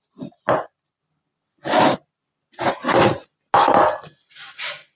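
Spatula scraping nugget mixture out of a plastic food processor bowl and knocking against the bowl and a plate: a series of short scrapes and sharp knocks with gaps between them.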